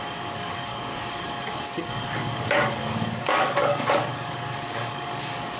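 A few sharp clacks and knocks, about three, as the motorcycle's red side cover is handled and pulled away from the frame, over a steady faint hum.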